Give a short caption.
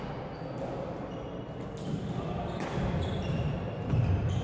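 Badminton rackets striking the shuttlecock in a rally, a string of sharp cracks at uneven intervals, with court shoes squeaking on the wooden floor, in an echoing gym.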